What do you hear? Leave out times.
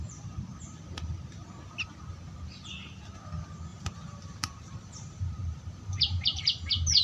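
Young long-tailed shrike calling.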